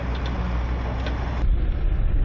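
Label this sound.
armored vehicle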